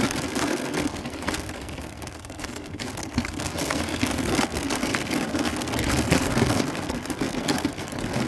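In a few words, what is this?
vehicle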